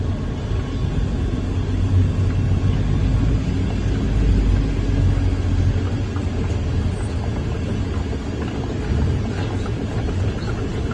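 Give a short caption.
Panasonic NA-FD10X1HRM top-load inverter washing machine on its spin cycle: the tub of wet laundry spins with a steady low rumble. Over it runs a faint motor whine that slowly rises in pitch as the spin speeds up.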